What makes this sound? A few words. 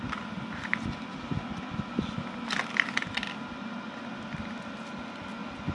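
plastic packaging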